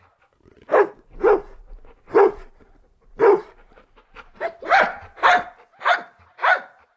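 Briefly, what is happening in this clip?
Golden retriever barking over and over: short, sharp barks, singly and in quick runs of two to four, with brief pauses between.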